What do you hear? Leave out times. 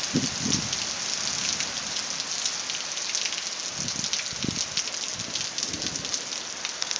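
Heavy rain falling steadily in a thunderstorm, with close drops ticking on a surface.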